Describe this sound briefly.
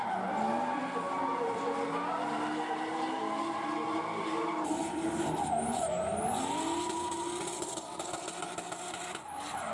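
Drift car's 2JZ straight-six engine revving hard, its pitch repeatedly rising and falling as the throttle is worked through a drift, with tyres squealing and hissing as they spin.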